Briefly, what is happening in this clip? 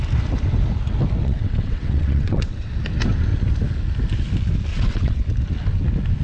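Wind buffeting the microphone as a mountain bike is ridden fast down a dirt trail.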